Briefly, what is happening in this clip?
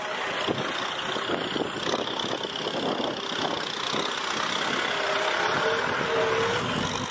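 Tractor engine running steadily.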